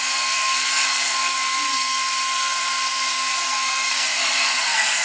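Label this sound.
table saw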